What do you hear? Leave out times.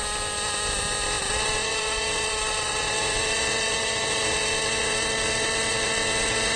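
Radio-controlled model helicopter running: a steady high whine of its motor and drive gears with the rotor.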